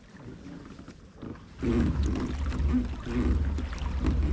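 Kayak under way: wind buffeting the microphone in a fluttering low rumble, with water sloshing against the hull, loud from about two seconds in after a quieter start.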